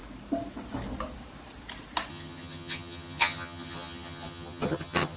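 A man drinking from a plastic water bottle: a few scattered light clicks and crinkles of the bottle. About four and a half seconds in, a quick run of louder knocks and rubbing as the phone that is recording is picked up and handled.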